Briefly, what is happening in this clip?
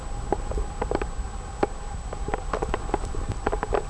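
Toyota Land Cruiser driving over a rough dirt track, heard from inside the cabin: a steady low engine and road rumble with frequent sharp knocks and rattles as the body and suspension take the bumps, and a faint steady whine.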